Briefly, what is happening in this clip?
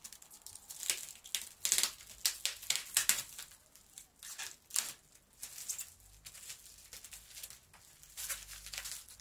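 Black plastic stretch wrap and packing tape being torn and pulled off a cardboard box by hand, the plastic crinkling. The sound is a run of irregular rips and rustles.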